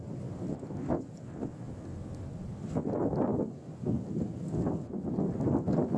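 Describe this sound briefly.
Strong gusty wind buffeting the microphone, a rumbling noise that swells and eases in gusts.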